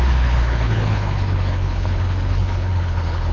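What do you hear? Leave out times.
A 1984 Toyota pickup's engine running under load as it crawls over rocks.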